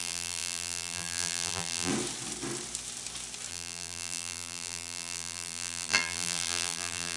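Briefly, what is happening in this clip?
Floured vermilion snapper fillets sizzling in hot oil in a frying pan, a steady hiss, with a few sharp clacks and taps of a fork against the pan and plate as the pieces are lifted out.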